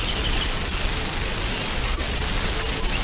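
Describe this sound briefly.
Small wild birds chirping and calling in short, scattered high notes over a steady outdoor background hiss.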